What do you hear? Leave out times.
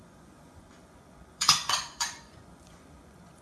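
Dishware clattering.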